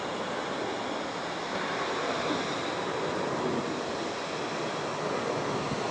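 Steady rushing roar of a Boeing 737-800's CFM56 jet engines as the airliner climbs away overhead, swelling slightly about one and a half seconds in.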